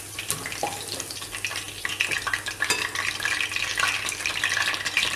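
Battered cauliflower florets deep-frying in hot oil, a dense, steady crackling sizzle. The florets are golden brown and done.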